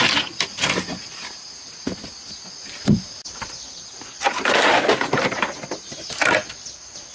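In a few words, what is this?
handling noise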